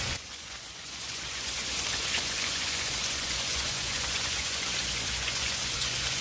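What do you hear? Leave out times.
A small waterfall: a thin stream of water falling down a rock face and splashing steadily onto the rocks below.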